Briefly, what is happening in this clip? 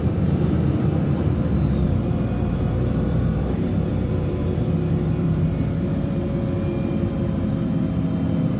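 Inside a LiAZ-5292.67 compressed-natural-gas city bus under way: steady engine and road noise, with thin whines that shift in pitch.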